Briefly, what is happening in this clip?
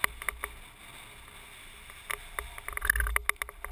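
Wind buffeting an action camera's microphone on a descending mountain bike, with a steady low rumble, the rattle and clatter of the bike over a rough, stony dirt trail, and tyres on gravel.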